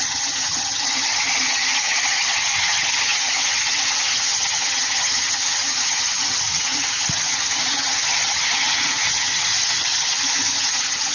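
Fish fillets frying in hot oil in a pan, a steady sizzle.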